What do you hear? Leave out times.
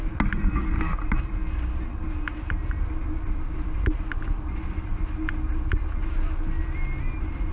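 A car driving along a road, heard from a camera mounted on its hood: a steady engine hum and tyre rumble.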